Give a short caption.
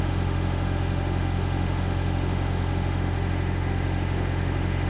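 Mahindra 575 DI tractor's diesel engine running steadily at a constant speed while it drives a PTO generator.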